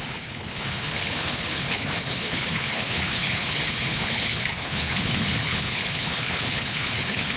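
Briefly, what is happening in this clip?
Steady rain falling, with thunder.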